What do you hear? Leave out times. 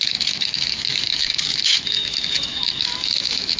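Small die-cast toy pickup truck pushed by hand over rough concrete.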